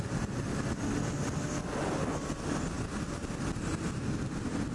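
Honda CB600F Hornet's inline-four engine running steadily at highway cruising speed, heard from the bike itself under a dense rush of wind and tyre noise.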